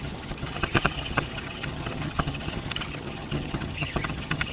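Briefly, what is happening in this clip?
A budgerigar moving about in its nest box among the chicks: scattered light scratches and taps of claws and beak, with a few faint high chirps, over a steady electrical hum.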